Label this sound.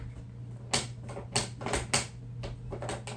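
clicks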